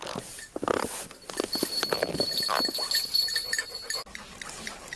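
Lightweight camp cot creaking and its fabric rustling as a person shifts his weight on it, a run of irregular clicks and short squeaky creaks.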